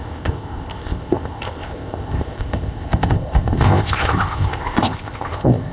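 Knocks and clatter on a wooden boat's bamboo-slat deck as a hooked fish is landed and handled, busiest about three and a half to four and a half seconds in, with a sharp knock soon after.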